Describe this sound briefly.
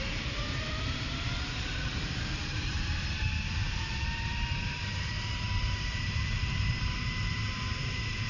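Zipline trolley's pulley wheels running down the steel cable.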